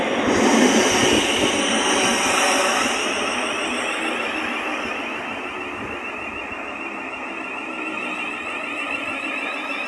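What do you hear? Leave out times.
Thameslink Class 700 electric multiple units moving through the platform.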